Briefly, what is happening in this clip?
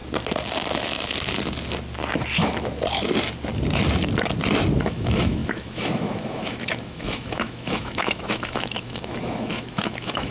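Biting into and chewing a homemade financier.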